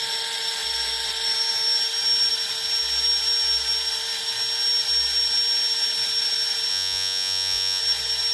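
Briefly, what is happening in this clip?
Steady whine of a small electric motor, like a drill, over a hiss.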